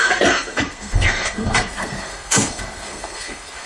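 A cough and a few short, scattered noises in a small room, with the sharpest sound about two and a half seconds in.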